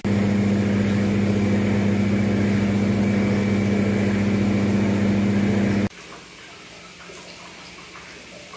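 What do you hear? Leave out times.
A loud, steady machine hum with a low buzz.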